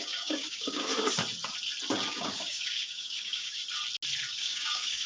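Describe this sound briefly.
Flour poured from a plastic jar and a plastic bag into a plastic mixing bowl.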